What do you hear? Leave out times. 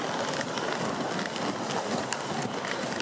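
Dogsled running along a snow trail behind its dog team: a steady hiss of the runners sliding over snow.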